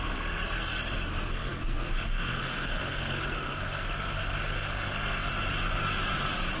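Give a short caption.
Electric go-kart running flat out, heard from the driver's seat: a motor whine that rises and falls in pitch with speed through the corners, over steady tyre and wind noise, with a few short knocks.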